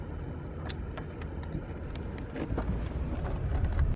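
Steady low rumble of road and engine noise inside a moving taxi's cabin, with a few faint clicks. It cuts off suddenly near the end.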